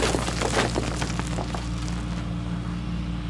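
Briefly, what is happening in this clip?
Huina 1580 metal RC excavator's motors humming steadily, the pitch shifting as functions switch on and off, while the steel bucket digs into rocky soil.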